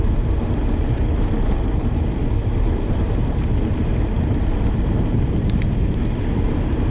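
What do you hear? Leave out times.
Steady wind noise on a bicycle-mounted camera's microphone while riding, a dense low rumble with no breaks.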